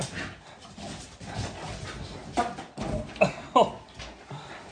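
Dogs playing excitedly, with several short, falling yips and whines from a dog between about two and three and a half seconds in, among scattered thumps.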